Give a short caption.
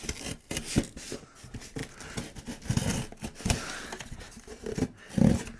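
A rusty hand saw rasping through a cardboard box and its paper packing tape in short, uneven strokes, with a few louder thuds in between.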